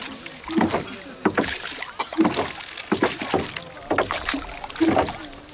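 Oars of a rowed boat pulling through the water in a steady rhythm, a splashing stroke roughly every three quarters of a second.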